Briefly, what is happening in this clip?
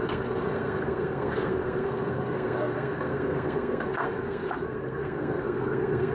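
Steady mechanical hum of a kitchen appliance running, with a few sharp knocks of cookware.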